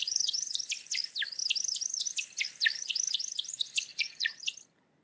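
American woodcock's courtship display flight: a quick run of high, liquid chirping and twittering notes as the bird falls back down to the ground. It stops abruptly about four and a half seconds in.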